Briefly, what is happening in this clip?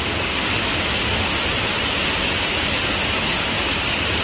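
Waterfall rushing steadily, an even, unbroken roar of falling water.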